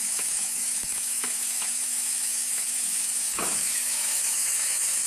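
Chopped onions sizzling in hot oil in a kadai, frying towards a light pink, with a steady hiss. A slotted spoon stirs them and clicks now and then against the pan, once more loudly about three and a half seconds in.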